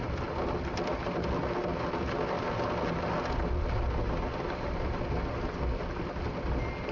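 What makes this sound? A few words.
thunderstorm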